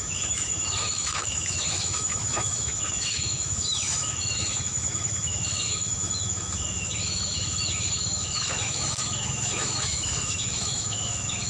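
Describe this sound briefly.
Steady high-pitched insect drone, with short chirps repeating over it and a faint low hum beneath.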